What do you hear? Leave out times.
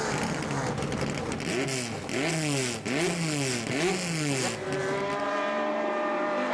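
Inline-six TC Bonaerense race car engines. First a close engine is blipped hard, several quick revs up and down.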